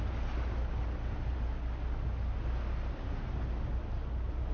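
Motorboat engine running steadily with a low rumble, with water rushing along the hull and some wind on the microphone.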